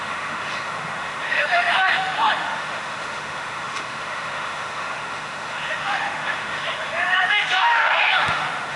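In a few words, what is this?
siren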